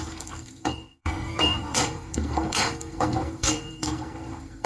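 Metal spatula scraping and clinking against a metal kadhai as peanuts are stir-fried in hot oil, the strokes coming about twice a second. There is a brief drop-out a little after half a second in.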